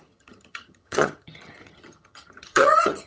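A pink plastic toy capsule and its wrapped contents being handled and opened: a few sharp plastic clicks and knocks in the first half, with light rustling between. A short voice is heard near the end.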